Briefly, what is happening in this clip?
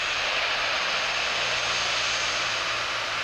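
Boeing 737-900ER's CFM56 turbofan engines running steadily as the jet turns onto the runway and rolls for departure.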